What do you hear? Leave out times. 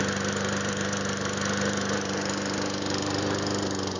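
Toro Recycler 21-inch walk-behind lawn mower's single-cylinder Briggs & Stratton engine running steadily at a constant speed on its first start, freshly filled with oil and gas.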